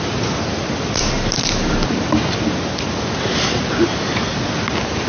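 Altar vessels (chalices and ciborium) clinking and knocking as they are handled on the altar: a handful of sharp clicks, the loudest about a second in, a quick pair just after, and a fainter one near the end.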